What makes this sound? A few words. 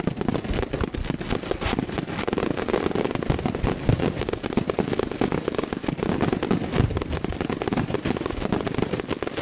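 fireworks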